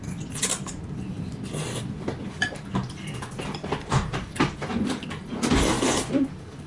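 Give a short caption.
Tableware clinking and knocking during a meal: utensils against bowls and dishes in scattered, irregular knocks.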